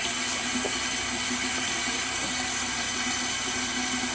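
Bathroom faucet running a thin, steady stream into a sink basin.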